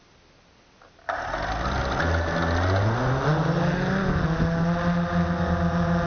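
Blade 350 QX quadcopter's brushless motors and propellers starting suddenly a little over a second in, their whir rising in pitch as they spin up for takeoff, then settling into a steady hum as the quadcopter lifts off the grass. Heard from the camera mounted on the quadcopter's airframe.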